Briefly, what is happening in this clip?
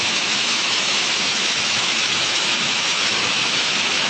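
Waterfall rushing steadily down a rock face into a pool: a constant, unbroken roar of falling water.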